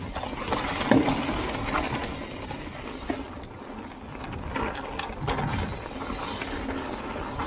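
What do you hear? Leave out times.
Mountain bike riding down a dirt trail: tyres rolling and scrabbling over the ground.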